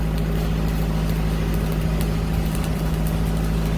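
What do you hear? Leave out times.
Stick-welding arc crackling as an 8018 rod runs the uphill hot pass on a pipe-to-flange joint, over the steady drone of a Lincoln Pipeliner 200D engine-driven welding machine under load.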